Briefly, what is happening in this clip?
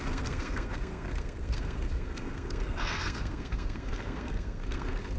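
Wind rushing over a helmet-mounted action camera's microphone, with mountain bike tyres rolling over a dirt trail on a fast downhill run.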